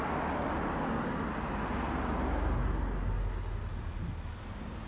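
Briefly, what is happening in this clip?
Road traffic noise.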